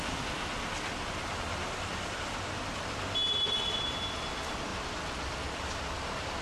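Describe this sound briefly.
Steady hum of distant road traffic.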